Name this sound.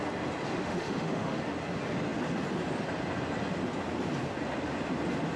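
freight train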